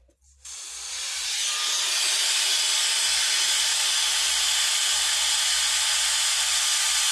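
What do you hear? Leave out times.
A couple of sharp clicks.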